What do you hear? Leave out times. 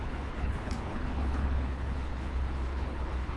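Footsteps on cobblestones while walking, scattered clicks over a steady low rumble.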